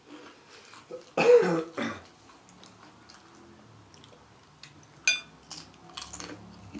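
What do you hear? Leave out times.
Meal sounds: a metal fork and knife clinking and scraping on ceramic plates in scattered short clicks, with soft mouth sounds of eating between them.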